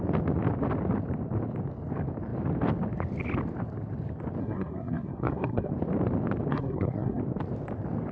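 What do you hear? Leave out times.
Wind buffeting the microphone of a camera riding on a moving bicycle: a loud, continuous rumble, with frequent irregular clicks and knocks from the ride over the road.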